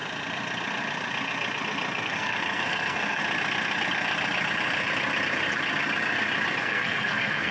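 Ambulance van's engine running as it pulls away and drives slowly past close by, growing gradually louder.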